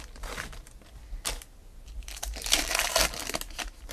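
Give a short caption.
Foil-lined trading-card pack wrappers being torn open and crinkled by hand, one pack after another.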